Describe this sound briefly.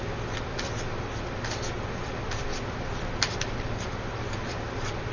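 A tarot deck being shuffled by hand: soft, irregular card flicks and taps, over a low steady hum.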